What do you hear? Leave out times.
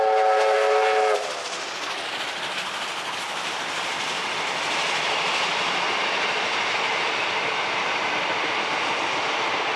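Steam-hauled passenger carriages rolling past with wheels clicking over rail joints.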